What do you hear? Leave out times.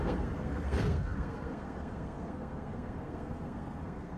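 Kintetsu 8000-series electric train running, a steady rumble of wheels and motors.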